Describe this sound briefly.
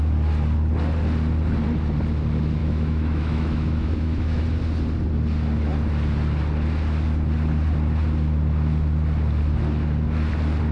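Motorboat engine running under way.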